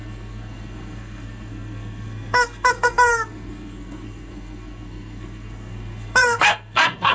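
Rubber chicken dog toy squawking: four short squawks in quick succession about two and a half seconds in, and another near the end. Right after the last one the puppy barks three times, louder and harsher than the toy.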